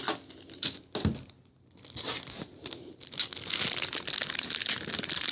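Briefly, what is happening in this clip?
Clear plastic packaging bag crinkling and tearing as it is handled and pulled off a plastic model airliner, in several bursts.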